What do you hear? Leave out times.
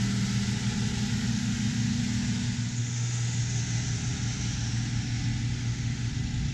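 Tractor diesel engines running steadily as a grain cart's unloading auger feeds corn into a Loftness grain bagger, a deep even hum under a steady rushing noise.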